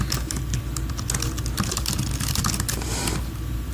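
Typing on a computer keyboard: a quick, irregular run of keystroke clicks as a line of code is entered.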